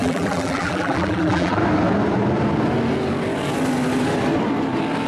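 Several non-wing sprint car V8 engines running together at racing speed. Their pitches overlap and shift against one another in a steady, loud engine noise.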